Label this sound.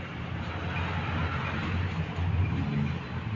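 traffic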